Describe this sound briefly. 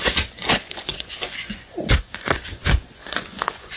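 Irregular sharp knocks and crunching crackles, a few of them loud, with quieter rustling between.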